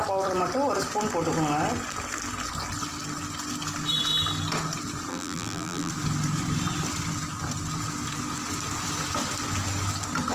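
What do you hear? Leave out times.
Egg masala gravy simmering in a pan with a steady low hiss, while a spatula is worked through it, with a few light taps against the pan.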